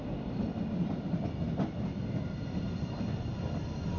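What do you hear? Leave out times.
Blue Line subway train in the underground station.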